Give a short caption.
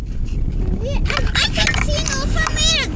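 Wind rumbling on the microphone of a camera strapped to a paraglider harness, with knocks and rustling of the harness and camera.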